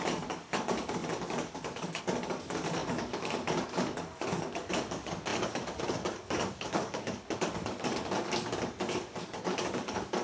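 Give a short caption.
Rain falling: a dense, irregular patter of drop taps that keeps up throughout.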